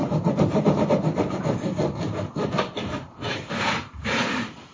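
Knife sawing back and forth through a loaf of bread on a wooden chopping board: rapid rasping strokes, a few louder ones about four seconds in, then it dies away.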